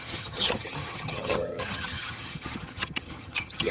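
Handling noise: rustling with a few sharp clicks, about a second in and twice more near the end, as the parts are moved about.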